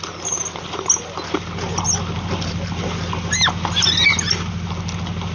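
African wild dogs giving high-pitched twittering calls and squeals: a few short chirps at first, then a quick run of rising and falling squeals about three and a half seconds in. The calls sound over a steady low hum.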